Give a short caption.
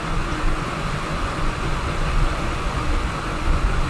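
Steady background hiss and low hum of a room picked up by an open microphone.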